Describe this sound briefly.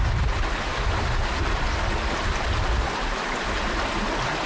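Fast mountain creek rushing steadily over rocks.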